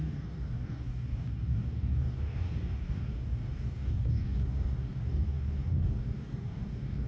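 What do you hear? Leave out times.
A motor running steadily with a low, even rumble, with a few faint clicks and knocks over it.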